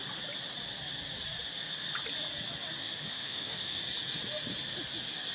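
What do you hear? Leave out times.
A steady, high-pitched chorus of insects droning without a break, with faint distant voices under it.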